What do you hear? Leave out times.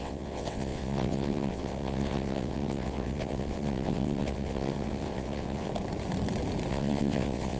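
Steady low rumble of outdoor background noise beside a railway line, swelling a little now and then.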